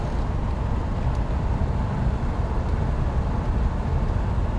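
Steady low rumble of a 40-series Toyota LandCruiser Troopy driving at road speed, heard from inside the cab: engine, tyre and wind noise.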